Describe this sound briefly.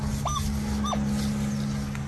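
Metal detector sweeping over grass.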